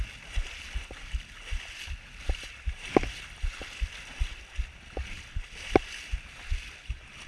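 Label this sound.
footsteps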